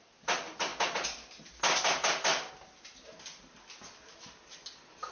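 Dogs' claws clicking and scrabbling on a hardwood floor during play, in two quick flurries about half a second and two seconds in, the second the louder, followed by a few faint scattered ticks.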